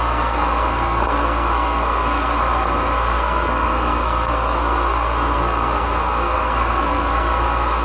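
Steady electrical hum and hiss of background room tone, holding several fixed tones, with three faint clicks in the first half.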